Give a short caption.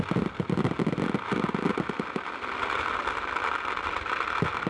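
Fireworks going off.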